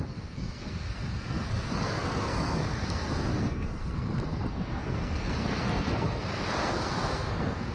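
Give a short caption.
Strong wind buffeting the microphone over waves breaking on the shore.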